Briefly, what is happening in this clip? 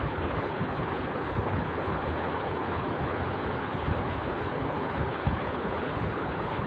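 Steady rushing background noise with no voice.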